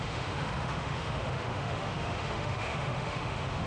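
Steady outdoor background noise with a constant low rumble and an even hiss, with no distinct events.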